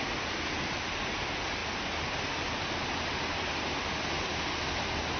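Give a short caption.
Steady rushing of an indoor cascade fountain, water spilling down stepped stone tiers and a jet splashing into the pool below, mixed with the low hum of a large terminal hall.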